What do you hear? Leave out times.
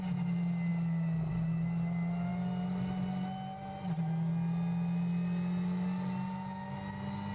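Race car engine heard from inside the cockpit, pulling away from the starting grid and revving hard through the gears.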